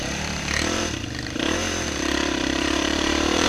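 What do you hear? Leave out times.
Honda XR400's air-cooled single-cylinder four-stroke engine running under way, its note rising and falling as the throttle is worked and gears change.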